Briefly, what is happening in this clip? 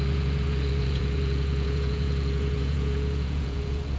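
Case IH 1455 tractor's diesel engine running steadily under load while it pulls a trailed field sprayer.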